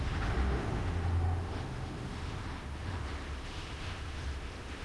Soundscapes > Urban
Subject : Recording the church bells in Gergueil, from a small corner in the "Rue de la Barrière" street. Date YMD : 2025 September 02. Start rec at 06h58 ended 07h06 Location : 2 Rue de la Barrière, 21410 Gergueil. Sennheiser MKE600 with stock windcover. P48, no filter. A manfroto monopod was used. Weather : Clear sky, a little bit of wind (10km/h). 12°c ish Weather says "Humidity: 100%" I don't buy it... Processing : Trimmed and normalised in Audacity. Notes : Bells ring only at 7am, 12h mid day, 7pm. And a little before the hour (like 40s). No re-rings 5min after or whatnot.